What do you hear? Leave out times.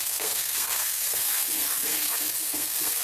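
Onion, garlic and curry-leaf masala sizzling steadily in oil in a nonstick pan.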